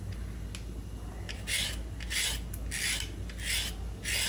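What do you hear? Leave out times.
Plastic vegetable peeler scraping ribbons off a cucumber: about two dozen short strokes, irregularly spaced and often in quick runs of three or four.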